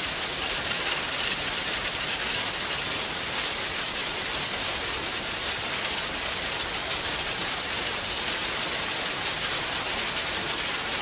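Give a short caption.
Steady rain falling on a surface: an even hiss with a few sharper drop taps now and then.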